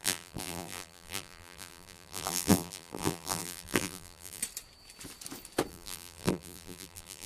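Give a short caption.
Clear plastic accessory bags crinkling and rustling as they are handled, with the screws and stand parts inside knocking and clicking in irregular taps.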